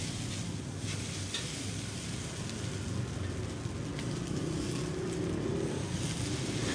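Oil sizzling steadily in a frying pan, with a couple of faint clicks.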